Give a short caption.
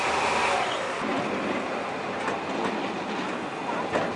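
A 90 cm narrow-gauge passenger train rolling slowly past, its carriage wheels rumbling and clacking over the rail joints.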